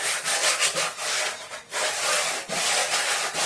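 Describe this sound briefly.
A wooden float rubbing back and forth over a Mapei Mapeguard UM uncoupling membrane, pressing it into the thinset mortar beneath.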